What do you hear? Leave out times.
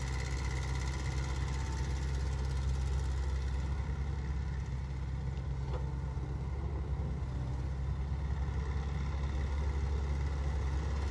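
Diesel engine of a Caterpillar tracked excavator running steadily as it digs soil, with a steady high whine over the engine.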